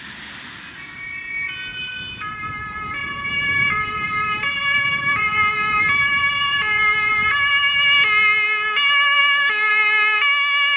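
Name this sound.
siren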